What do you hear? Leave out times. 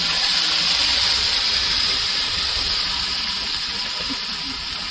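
Fat and juices sizzling on the hot grill of a Weber barbecue as a roast turkey is lifted off with tongs: a steady sizzle that slowly fades, with a few light clicks.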